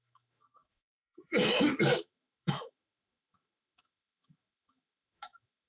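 A person coughing over the call audio: two quick, loud coughs about a second in, then a shorter, fainter one a moment later.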